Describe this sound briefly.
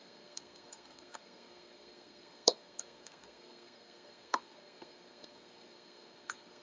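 Computer mouse and keyboard clicking during code editing: about twenty sharp single clicks at irregular spacing, some in quick little runs, over a faint steady hum.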